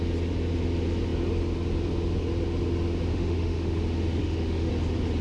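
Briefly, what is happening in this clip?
Piston engine and propeller of a high-wing light aircraft droning steadily in flight, heard from inside the cockpit.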